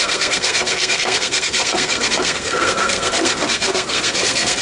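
Toothbrush scrubbing paint off a clear Lexan RC car body wetted with nitro fuel: rapid, even back-and-forth scratchy brushing strokes.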